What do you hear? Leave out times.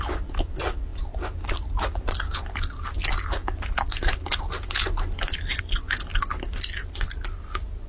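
A person biting and chewing a crispy sesame-coated fried snack: dense, sharp crackling crunches.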